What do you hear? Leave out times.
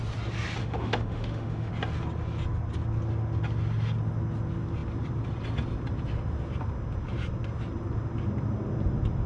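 Hand-tool work on a car's lower AC belt tensioner and belt.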